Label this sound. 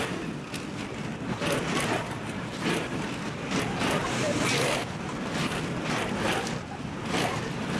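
go-kart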